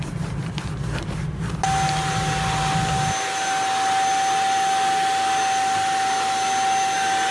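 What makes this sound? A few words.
vacuum cleaner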